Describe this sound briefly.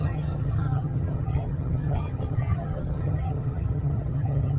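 Sydney Metro train running through a tunnel: a steady, loud low drone from the train and its wheels on the rails, with indistinct passenger chatter over it.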